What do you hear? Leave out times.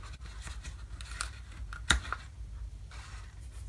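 Card-stock paper being handled as the flaps of a small folded paper box are tucked closed: faint rustling and scraping with a few light taps.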